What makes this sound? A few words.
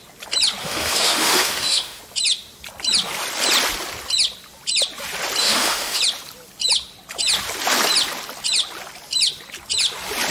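water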